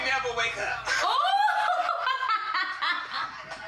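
A woman laughing hard, with talking and laughter from a group in a played video mixed in. The laughter builds from about a second in.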